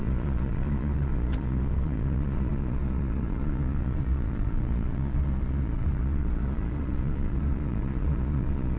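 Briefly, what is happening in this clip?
Steady low road and engine rumble of a car being driven at a constant pace.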